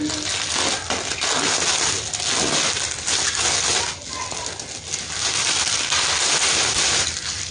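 Thin clear plastic wrapping crinkling and rustling in irregular bursts as it is handled and pulled open around a folded saree.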